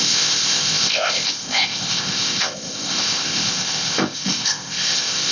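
Spiralized vegetables sizzling in a hot wok, with a metal spatula scraping and clicking against the pan several times as they are stirred.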